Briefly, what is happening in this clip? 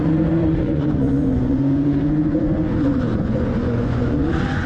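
Drift car engine held at high revs, its pitch rising and falling as the car slides through a corner, with tyre noise underneath.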